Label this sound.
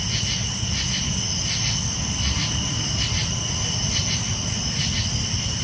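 cricket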